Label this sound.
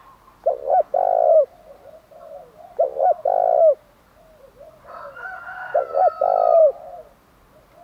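dove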